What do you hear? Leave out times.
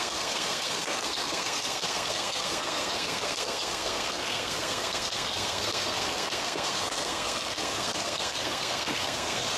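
Heavy rain falling steadily, a dense hiss of many drops, with a few sharper single ticks.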